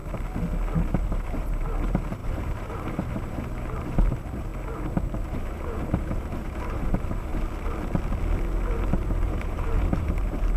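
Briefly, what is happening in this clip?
Inside the cabin of an Audi A6 C5 2.5 TDI quattro driving slowly over a rough, rutted dirt track: the V6 diesel's low rumble under frequent knocks and rattles from the suspension and body over the bumps.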